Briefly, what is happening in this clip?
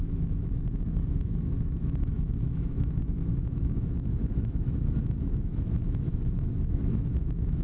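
Steady low rumble of an Airbus widebody airliner's jet engines at taxi power, heard inside the passenger cabin as the aircraft rolls along the taxiway, with a steady low hum running through it.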